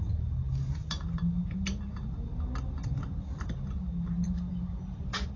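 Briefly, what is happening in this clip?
Small, irregular clicks and taps of a black plastic base and interior being handled and pressed into a die-cast toy van body, over a low background hum.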